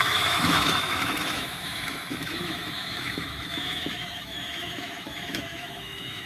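Battery-powered toy train's small motor and gears whirring as it runs along plastic track, loudest about half a second in as it passes close, then a fainter, steadier mechanical whir.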